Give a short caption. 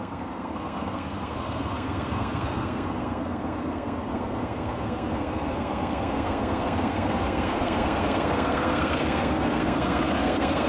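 Class 33 diesel locomotive hauling a train of goods wagons past, its engine growing steadily louder as it approaches. After the loudest point, the wagons' wheels clatter over the rail joints in a run of sharp clicks, with a few brief high-pitched wheel squeals.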